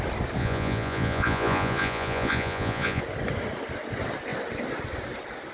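Four sharp metal taps about half a second apart as a knife chips wild oysters off a rock, over a low rumble of wind on the microphone.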